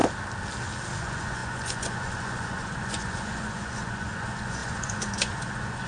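Scissors snipping freshly dug ginger rhizomes and stalks: a few separate sharp clicks a second or more apart, over a steady low background hum.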